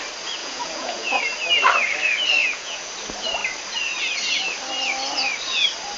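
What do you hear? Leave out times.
Many small birds chirping busily and continuously, in quick short chirps, with a few brief sharp clicks in between.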